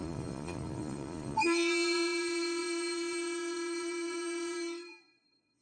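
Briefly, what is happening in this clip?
JR 185-series electric train's horn sounding one long, steady departure blast. It starts suddenly over the steady hum of the standing train and stops abruptly.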